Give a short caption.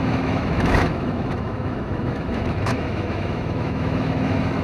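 Truck engine running as heard inside the cab, with tyre and road noise, its pitch stepping up and down as the truck changes speed.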